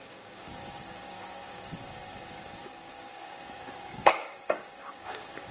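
Raised access floor panel set down onto its metal stringer frame: one sharp clack about three and a half seconds in, a smaller knock half a second later, then a few light taps as it settles. A faint steady hum runs underneath.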